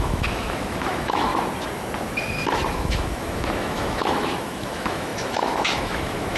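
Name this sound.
tennis ball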